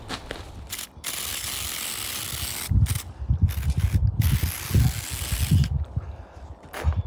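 Handheld Aquabot pump sprayer spraying water in a steady hiss for about five seconds, broken by a few short stops, with low knocks from handling under it. A few clicks come before the spray starts.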